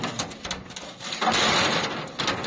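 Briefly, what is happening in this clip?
Sheet-metal cab panel clattering and scraping as it is handled and fitted around a truck's steering column and pedal levers, with irregular knocks.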